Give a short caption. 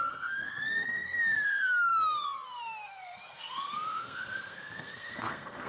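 Fire engine's siren sounding a slow wail on an emergency turn-out.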